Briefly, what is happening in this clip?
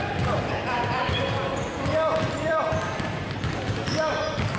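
Indistinct voices of players and onlookers talking and calling out on an indoor basketball court, with a basketball bouncing on the hardwood floor now and then.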